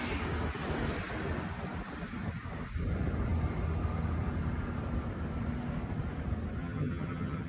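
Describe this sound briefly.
City street traffic.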